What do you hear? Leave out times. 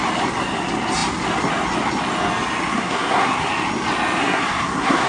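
Steady mechanical whirring of a handheld rotary teat-cleaning brush running on a cow's teats, with water spraying from it.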